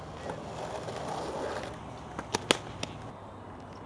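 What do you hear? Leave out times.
Skateboard wheels rolling on concrete, the rolling rising and falling in several passes. Several sharp clacks of the board are spread through it.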